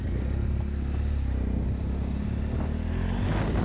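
BMW F800GS parallel-twin engine running steadily as the motorcycle pulls away and rides off.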